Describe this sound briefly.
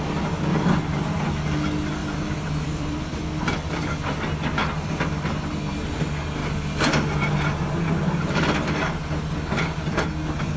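Komatsu PC300 hydraulic excavator's diesel engine running steadily under load as the bucket digs into rocky soil. Scattered clanks and scrapes of stones against the steel bucket.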